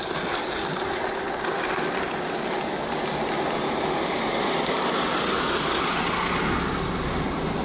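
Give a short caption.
Giant Fathom mountain bike rolling along a dirt path: steady tyre noise with wind on the camera mic.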